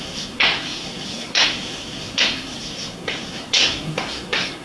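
Chalk writing on a chalkboard: about eight faint, short taps and scratches of the chalk stick as a word is written, coming at uneven intervals.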